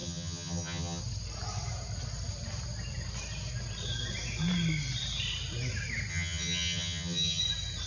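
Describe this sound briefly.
Outdoor ambience: birds chirping in short, repeated high notes over a steady high insect drone and a constant low rumble.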